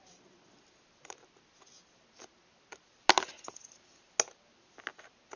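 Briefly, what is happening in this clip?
Plastic Lego bricks clicking and knocking together as they are stacked by hand.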